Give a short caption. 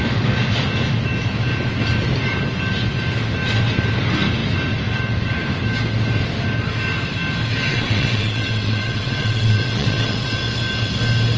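Double-stack container freight train rolling past with a steady rumble of wheels on rail, with clicking over rail joints and a thin steady high ringing tone over it.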